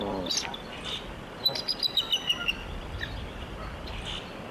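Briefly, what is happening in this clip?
A bird calling close by in about six short, rapid trills. Each trill is a quick run of high notes falling slightly in pitch, with pauses between them.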